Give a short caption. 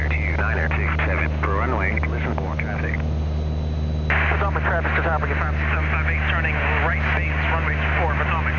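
Steady drone of a Cessna 177 Cardinal's single piston engine and propeller in flight, heard inside the cabin, with no change in pitch.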